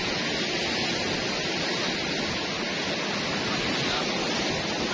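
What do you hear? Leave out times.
Heavy sea surf breaking on a rocky shore close by: a loud, steady rushing roar with no let-up.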